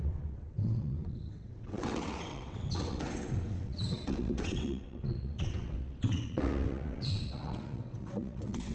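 Squash rally: a string of sharp ball strikes off rackets and the walls, about one a second from about one and a half seconds in, in a large echoing court, with short squeaks of court shoes on the wooden floor.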